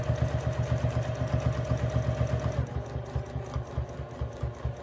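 Domestic sewing machine stitching at speed during free-motion quilting, its needle going with a fast, even rhythm of about ten stitches a second. A steady motor whine runs over the stitching and drops away about three seconds in, while the stitching carries on.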